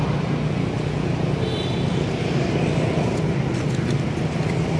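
Steady low outdoor background rumble, with a brief high chirp about two seconds in.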